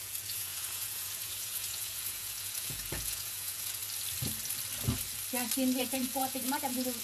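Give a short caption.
Chicken patties frying in hot oil in a pan, a steady sizzle.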